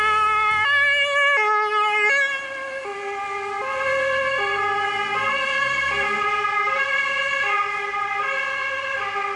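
Ambulance's German two-tone siren (Martinshorn), switching between a high and a low note about every three quarters of a second. About two and a half seconds in it drops in level and carries on more quietly.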